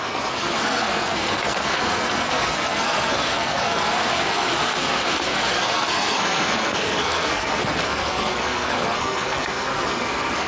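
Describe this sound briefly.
Steady rushing of water, like a small cascade into a pond, with a few short clicks and knocks over it.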